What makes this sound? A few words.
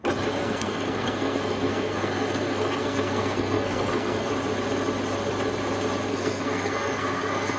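lathe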